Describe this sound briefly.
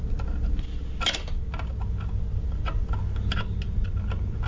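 Small metal clicks and clinks as an industrial sewing machine's cover plate is set back over the needle area and its screws are fitted and turned with a screwdriver. A steady low hum runs underneath and is the loudest part.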